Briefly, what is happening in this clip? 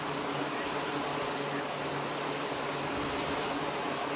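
Navy Seahawk helicopter's turbine engines and rotor running as it lifts off from a carrier flight deck: a steady loud rush with a constant multi-tone hum.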